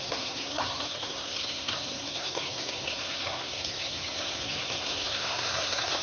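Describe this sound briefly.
Small whole golden threadfin bream deep-frying in smoking-hot oil in a stainless steel wok.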